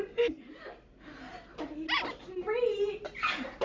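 Young women laughing, with short bits of voice mixed in.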